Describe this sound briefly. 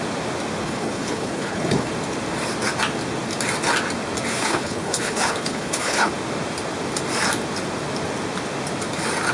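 Metal vegetable peeler scraping strips off a raw carrot in quick, irregular strokes, with light taps on a wooden cutting board.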